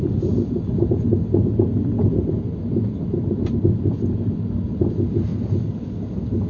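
Passenger train coach wheels running on the track, heard from inside the coach as a steady rumble with irregular rattling. The train is rolling slowly through a junction's many tracks, and there is a sharp click about three and a half seconds in.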